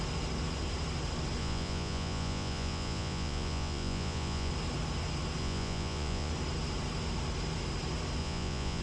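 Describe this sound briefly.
Helicopter in flight: the steady, loud drone of the rotor and engine, with a thin high whine held over it.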